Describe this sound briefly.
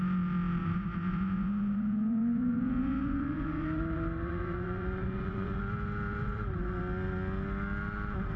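Sportbike engine heard from the bike's own onboard camera at track speed, its note climbing and falling with the throttle over steady wind noise.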